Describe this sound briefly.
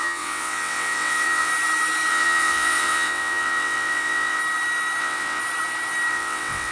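Deerma DEM-CF30W hair dryer switched on: its whine climbs quickly to a steady high pitch over the rush of air, runs evenly.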